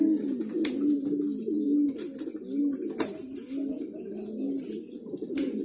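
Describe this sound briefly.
A loft full of racing pigeons cooing together, a steady chorus of many low, overlapping coos, broken by a few short rustling bursts.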